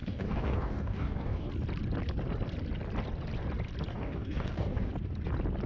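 Wind buffeting the microphone with a steady low rumble, over choppy river water lapping and splashing right beside it.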